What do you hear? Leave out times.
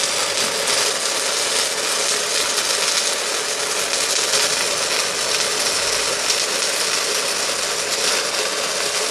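Stick (MMA) welding arc from a Kazaki MMA 200KZ mini inverter welder burning a 3.2 mm electrode.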